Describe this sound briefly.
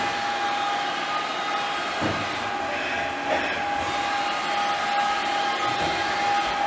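A powered-up Haas SL-30 CNC turning center idling: a steady machine hum with a constant whine over it, and a few brief knocks.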